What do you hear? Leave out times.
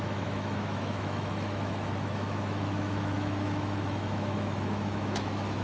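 A steady low machine hum runs throughout, with fainter tones above it that come and go, and a few sharp clicks and knocks scattered through.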